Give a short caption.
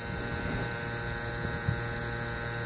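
Steady electrical hum with many even overtones, with a few faint knocks.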